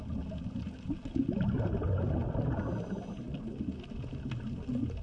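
Underwater ambience: a steady, muffled low rumble of moving water, with scattered faint clicks.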